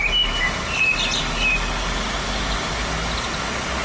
Dobšinského, Bratislava, Slovensko - Spring ambiance near the train station